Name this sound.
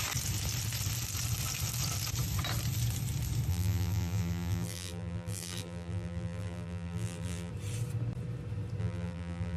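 frying fish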